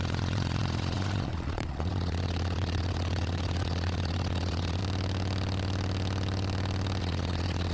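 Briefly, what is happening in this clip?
Motorcycle engine running steadily under way, with wind noise.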